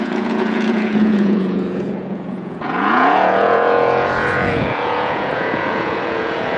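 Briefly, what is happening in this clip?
Mid-engine Chevy S10 pickup's carbureted V8 revving hard as it accelerates away.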